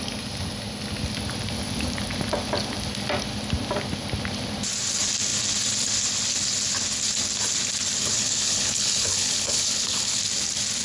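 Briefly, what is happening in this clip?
Chopped onions sizzling in hot oil in a frying pan as they are sautéed, stirred with a spatula that scrapes the pan now and then.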